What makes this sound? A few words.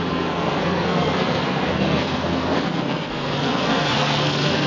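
vehicle engine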